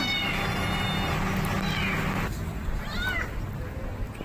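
Short, high-pitched animal calls that rise and fall in pitch, repeated a few times, with a steady low hum under them in the first half.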